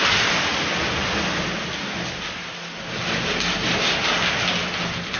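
Wet concrete mix pouring and sliding out of a tipped wheelbarrow onto the slab, a gritty, rain-like hiss that swells twice and fades near the end.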